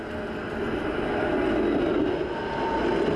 Sound effects > Vehicles
Tram00055700TramPassingBy
Audio of a tram passing nearby. Recording was taken during winter. Recorded at Tampere, Hervanta. The recording was done using the Rode VideoMic.
tram, vehicle, winter, field-recording, transportation, tramway, city